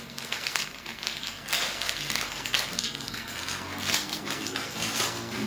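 Plastic courier mailer bag crinkling and rustling in irregular crackles as it is pulled and torn open by hand.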